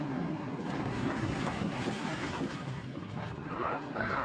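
Water sloshing and splashing around an inflatable water-walking ball on a swimming pool, with a steady noisy rush. Near the end a child's high voice cries out, falling in pitch.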